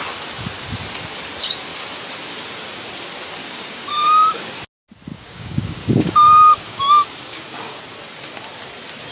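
A baby macaque giving short, clear whistle-like coo calls: one rising call about three and a half seconds in, then a longer steady call and a quick shorter one a little later. A few soft thumps and rustles come in just before the later calls.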